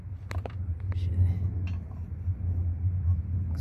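A steady low rumble, with a few light clicks of a metal bolt and a license plate bracket being handled as the bolt is fitted.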